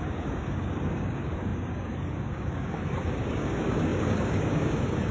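Steady, even rush of outdoor background noise with no distinct events.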